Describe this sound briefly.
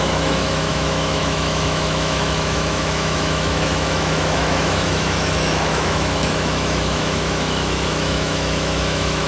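Steady machine hum with several held tones and a low drone, unchanging throughout.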